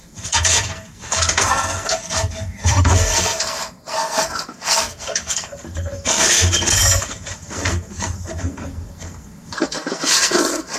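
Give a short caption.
Bundled electrical wires being fed and pulled through a hole in a steel frame rail, rubbing and scraping against the metal in irregular stretches.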